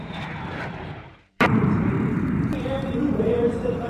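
Air-show jet noise: a rush that fades away, then after an abrupt cut with a click, a louder stretch of jet noise. About two-thirds of the way in, a steady droning tone joins it.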